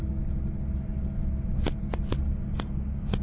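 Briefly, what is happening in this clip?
Cabin noise of a moving road vehicle at speed.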